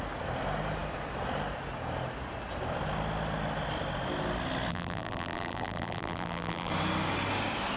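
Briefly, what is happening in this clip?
Heavy trucks' diesel engines running as they pull away at low speed.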